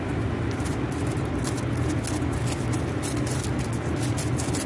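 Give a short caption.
Plastic gift wrap crinkling and rustling in irregular small crackles as it is folded and pressed around a bouquet. A steady low hum runs underneath.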